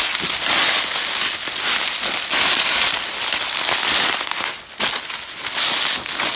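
Footsteps crunching through dry leaf litter on a forest floor as a hiker walks downhill, with one sharper crack a little past the middle.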